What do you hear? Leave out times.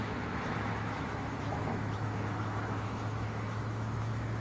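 Low steady drone of a distant diesel locomotive hauling a coal train.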